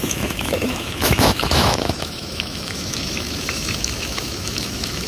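A whole fish frying in a pan of hot oil: a steady sizzle, with a few knocks in the first couple of seconds.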